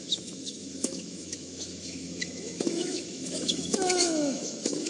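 Tennis rally: sharp racket-on-ball strikes about every second and a half. About four seconds in, a strike comes with a player's grunt that slides down in pitch, and a shorter one follows the strike near three seconds.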